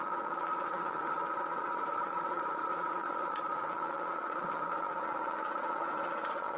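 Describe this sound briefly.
Milling machine running with a steady whine of several tones while a centre drill cuts bolt holes in a cast iron cover.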